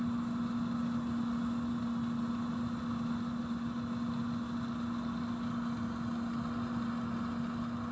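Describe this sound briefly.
Six-row rice combine harvester running as it cuts standing rice.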